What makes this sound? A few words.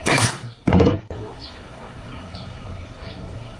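mitre saw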